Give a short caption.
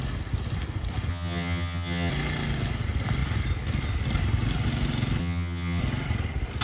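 Small single-cylinder motorcycle engine revving up and down as the bike picks its way slowly over riverbed rocks.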